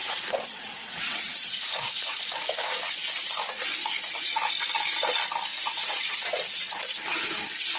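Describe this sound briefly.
Paras electric coin sorter running, a dense stream of coins clinking as they are sorted and drop into the clear bins around its base, over a steady motor hum.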